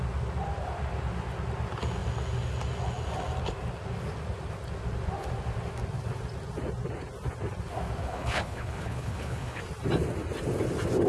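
Wind rumbling steadily on the microphone outdoors. A brief, louder voice comes in near the end.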